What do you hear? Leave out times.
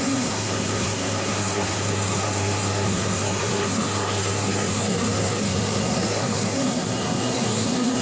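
UD Quester heavy truck's diesel engine labouring at low speed up a steep hairpin climb, a steady low drone that grows fuller and louder as the truck comes up the bend and passes close by.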